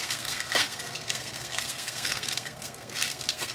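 Plastic bag of herbal powder rustling and crinkling as it is handled, in a series of short crackly rustles, the loudest about half a second in.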